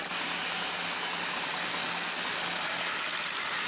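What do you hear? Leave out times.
The launch's big six-cylinder engine running steadily under way.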